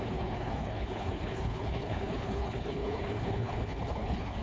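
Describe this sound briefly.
Sotetsu 9000-series electric commuter train running past at close range: a steady rumble of wheels on rail, with clattering over the rail joints and a faint whining tone.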